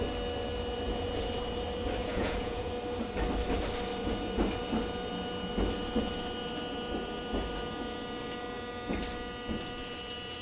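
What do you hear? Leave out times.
Hiroshima Electric Railway 800-series tram running under armature chopper control, heard from inside the car: a steady whine of several fixed tones over a low rumble, with scattered clicks and knocks from the wheels on the track.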